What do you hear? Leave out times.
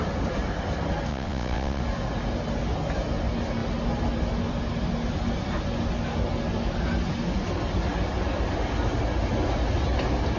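Running noise inside a Bombardier BiLevel commuter coach on the move: a steady low rumble of wheels on rails.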